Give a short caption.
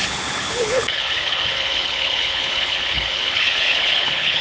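Roomba robot vacuum running with a steady whir of its motors and brushes.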